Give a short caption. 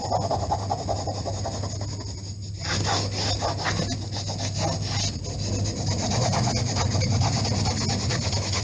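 A cloth rubbing back and forth on a painted wall, scrubbing at a mark in quick strokes with short pauses.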